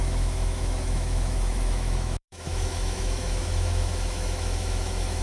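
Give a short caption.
NI Railways Class 4000 diesel multiple unit idling at a platform.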